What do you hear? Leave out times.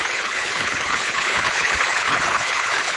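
Train running noise heard from an open coach doorway, with wheels knocking over rail joints.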